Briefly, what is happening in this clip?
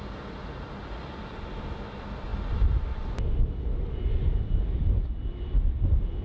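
Outdoor shipboard ambience, with wind buffeting the microphone in gusts of low rumble under a steady background hum and indistinct voices.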